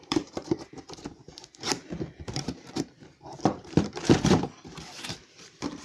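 A cardboard box being opened by hand, its flaps and the plastic packaging inside rustling, crinkling and scraping in irregular bursts, with small knocks, busiest around the middle.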